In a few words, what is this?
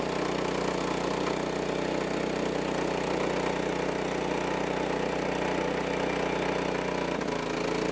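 sawmill engine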